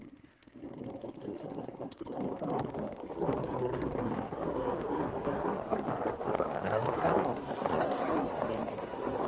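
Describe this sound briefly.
Bicycle descending a rocky dirt trail: continuous rough crunching and rattling of tyres over gravel and stones, full of small irregular knocks.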